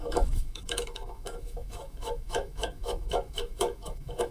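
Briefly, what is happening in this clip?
A screw being backed out of the light fixture of a 1936 Singer 128 sewing machine with a screwdriver. A few scattered knocks and scrapes come first.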